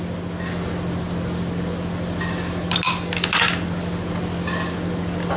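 Snail shells clicking against each other and the dish as cooked snails are picked out by hand: a couple of sharp clicks a little past the middle, over a steady low hum.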